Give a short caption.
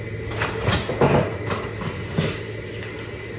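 Refrigerator door being opened and items handled inside it: a few scattered soft knocks and clunks, over a low steady hum.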